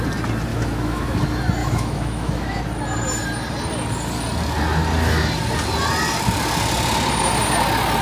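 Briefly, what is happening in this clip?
Busy city street ambience: motor traffic running.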